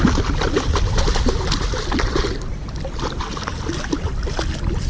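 Hooked trout thrashing at the surface during the fight, a rapid run of splashes.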